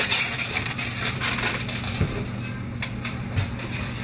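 Crinkling and rustling of crumpled plastic or paper being handled, strongest in the first second or so and then fading, followed by a few light knocks.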